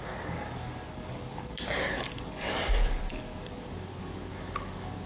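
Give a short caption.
Biting into a white-chocolate-covered strawberry and chewing it, with a few sharp mouth clicks.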